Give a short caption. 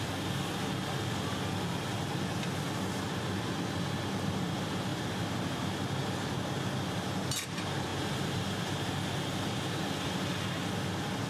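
Steady roar of a glassblowing workshop's gas-fired furnace burners and blowers, with three sharp clinks spread through.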